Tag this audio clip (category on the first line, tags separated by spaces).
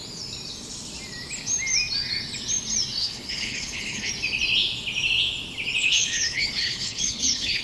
Soundscapes > Nature
Dendrophone natural-soundscape artistic-intervention field-recording weather-data phenological-recording raspberry-pi nature modified-soundscape soundscape alice-holt-forest data-to-sound sound-installation